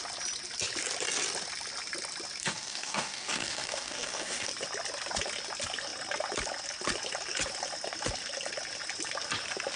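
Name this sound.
digging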